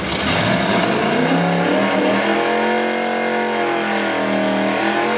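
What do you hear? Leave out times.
Chevrolet Camaro engine revving hard.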